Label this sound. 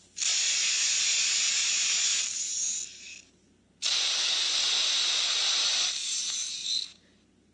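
phone app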